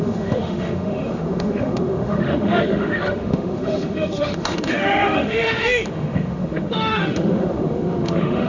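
Voices shouting and calling across a football pitch during play, with a few sharp knocks in between, over a steady low background noise.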